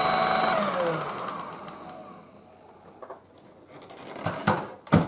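Tefal Dual Force TY6751 cordless stick vacuum running with its floor brush spinning, then switched off about a second in: the motor's whine slides down in pitch and fades away over a second or so. A few light knocks and clicks near the end.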